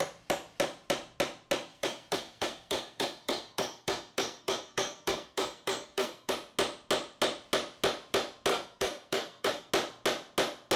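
Hammer driving a finishing nail into a sofa's wooden frame through a drilled pilot hole: a long, steady run of sharp strikes, about three to four a second.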